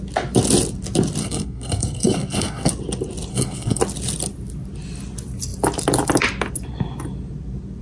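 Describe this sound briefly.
Small costume jewelry pieces being handled and sorted: metal pieces clinking against each other amid short rustles, in two busy spells.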